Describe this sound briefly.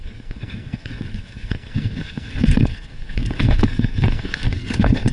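Mountain bike clattering and rattling as it runs fast down a bumpy, leaf-covered dirt trail, with a dense run of sharp knocks over a low rumble.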